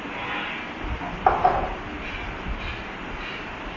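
Water pouring from a glass into a plastic bottle, with a few low bumps of handling and a brief brighter splash about one and a half seconds in, over steady room noise.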